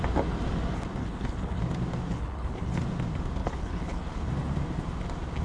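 Camper van driving on a gravel road, heard from inside the cab: a steady low rumble of engine and tyres, with scattered small clicks.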